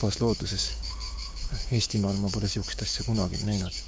Walking & talking. Text:
This riverside is so mysteriously awesome. I found another access. There's a bamboo field and some ancient trees bowing above the river which seems to be deep because I can't see the bottom, yet the water is clear. The fish in the river are so big, hardly measurable with arms-length! I can't believe seeing it in the open nature.... I've never seen anything like this in Estonia. I think these fish would weigh around 20 kilos. I see one now as I speak - floating in the water, upper fin next to the head reaching out of the water, sunbathing, like these elderly people up on the balcony there. The big trouts, big in the Estonian sense, you can see their flocks here... I'm going back to the street.
After having been hiking up and down and up and down in the mountains of Bad Urach, these little ups and downs of this Mediterranean city seem nearly insignificant. It's only about thirty miles to Saint Tropez, by the way.
Here it is, my hotel corner.